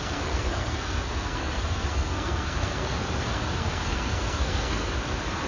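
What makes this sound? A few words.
dam release water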